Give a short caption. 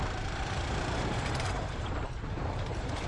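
Go-kart engine running hard, its pitch climbing and dropping again several times as it accelerates and lifts off, over a heavy low rumble.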